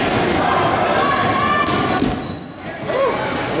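Dodgeballs being thrown and bouncing off a gym floor amid players' voices, with sharp impacts a couple of seconds in.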